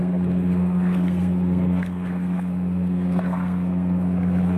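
Steady low hum of ship's machinery, with light splashing as a gloved hand scrubs the strainer plate over a bilge well under shallow water.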